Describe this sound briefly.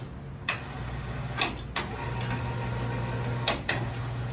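Electric hoist on a crawfish cooker's gantry lift running in short stretches: a low, steady motor hum that starts and stops several times, with sharp clicks as it switches on and off.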